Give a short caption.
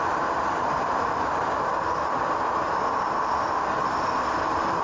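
Inside a Siemens S200 (LRV4) light-rail car running at speed through the Twin Peaks Tunnel: a steady, loud rolling noise of wheels on rail, with a faint high whine above it.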